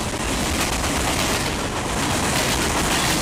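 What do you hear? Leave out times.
CSX mixed freight train passing, a loud steady rumble and clatter of the train on the rails.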